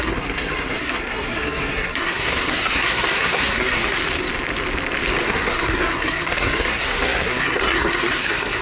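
Electric scooter rolling along a rough forest track: a steady crackle and crunch of tyres over the dirt and gravel, over a low rumble.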